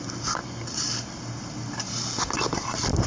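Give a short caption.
Clatter of a metal utensil scraping in a tub of butter and clinking.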